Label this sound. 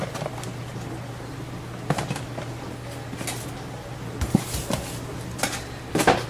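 hand tool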